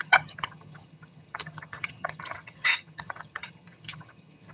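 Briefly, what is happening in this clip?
Metal spoon stirring and scraping a thick mayonnaise-and-grated-vegetable mixture in a ceramic bowl, with irregular clinks and scrapes against the bowl.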